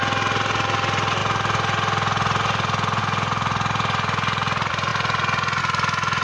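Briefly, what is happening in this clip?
VST power tiller's single-cylinder diesel engine running steadily under load as it works the soil between sugarcane rows to earth up the cane.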